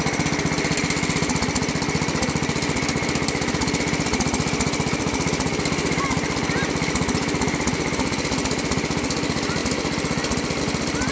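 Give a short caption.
Small engine of a Massey riding lawn tractor running steadily while the tractor is driven, with a rapid, even firing beat.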